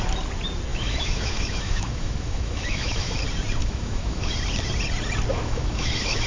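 Ryobi Smurfs 1000 spinning reel being cranked in short bursts of about a second with brief pauses between, a light gear whirr each time, as a small hooked fish is reeled in on a bent ultralight rod.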